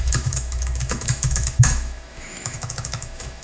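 Typing on a computer keyboard: a run of irregular key clicks, with one louder keystroke just under two seconds in and fewer keys after that, over a steady low hum.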